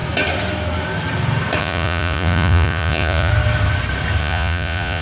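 A metal spoon stirring sugar syrup in a metal pan and clinking against its side three times, each clink ringing briefly, over a steady low hum.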